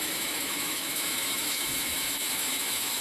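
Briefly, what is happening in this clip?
Sawmill machinery running steadily.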